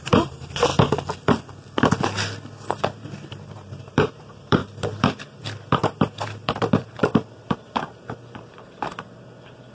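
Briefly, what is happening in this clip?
Basketball bouncing on a concrete driveway.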